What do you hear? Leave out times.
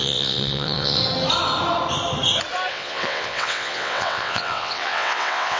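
Basketball dribbled on a hardwood court in a large echoing gym, with voices.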